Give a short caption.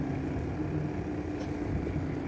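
Boat engine running steadily.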